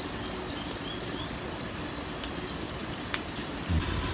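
Insects in the forest making a faint, steady high trill with pulsing chirps on it, and a few scattered faint ticks.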